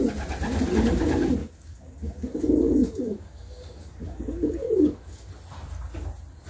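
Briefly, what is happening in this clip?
Domestic pigeons cooing, repeated low-pitched coos, with a few spells of rustling noise in between.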